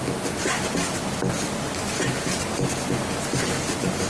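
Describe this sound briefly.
Wooden knitting needles clicking softly together and yarn rubbing as stitches are worked one after another across a row, in small irregular ticks.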